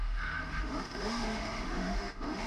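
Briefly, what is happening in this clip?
Yamaha dirt bike engine revving up and down as it is ridden hard, the throttle rising and falling continually.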